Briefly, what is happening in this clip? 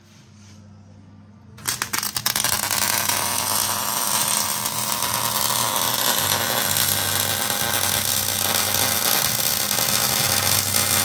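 Wire-feed welder arc crackling as welds are laid on a steel truck frame, in three long runs with short pauses between.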